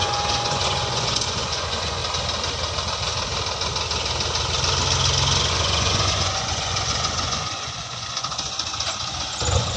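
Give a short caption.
Diesel engines of a Sonalika DI 35 tractor and a JCB 3DX backhoe loader running, the engine sound easing off and swelling again a few times.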